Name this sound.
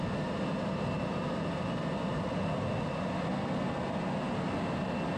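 tractor engine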